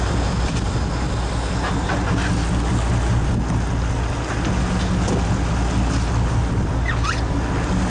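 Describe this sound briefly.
Charter fishing boat's engine running steadily, with wind on the microphone and the sea washing around the hull.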